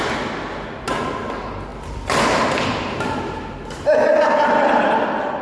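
Badminton rally: rackets hitting the shuttlecock four times, sharp hits one to two seconds apart, each ringing on in the echo of a large hall. The loudest hit, about four seconds in, comes with a short pitched sound.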